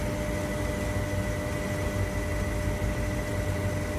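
Steady hum of running machinery: a low drone with a constant higher whine over it, unchanging throughout.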